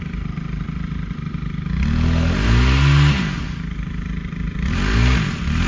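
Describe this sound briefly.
Stihl HT 131 pole saw's 4-MIX engine test-run after reassembly of its drive shafts and gear head. It runs steadily and is revved about a dozen times, each rev rising in pitch and falling back.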